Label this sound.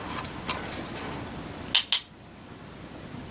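parrot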